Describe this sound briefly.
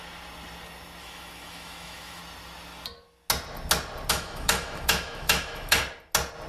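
Propane torch hissing steadily as it heats a quarter-inch steel plate.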